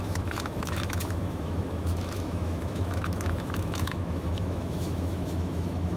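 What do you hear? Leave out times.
Supermarket ambience: a steady low hum from open refrigerated display cases.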